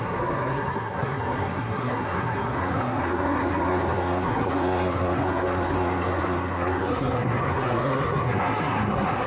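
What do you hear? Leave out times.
Remote-controlled toy JCB backhoe loader running with a steady engine-like drone that grows gradually louder.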